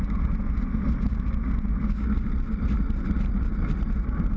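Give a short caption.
Steady wind rush and road rumble on a bicycle-mounted GoPro's microphone during a fast downhill descent on asphalt.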